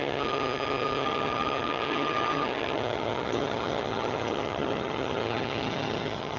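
Heavy rotator tow truck with its diesel engine running steadily to drive the boom's hydraulics. A steady high tone comes in about half a second in and holds for about two seconds, with brief breaks, then stops.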